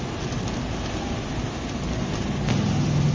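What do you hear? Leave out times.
Steady background road-traffic noise.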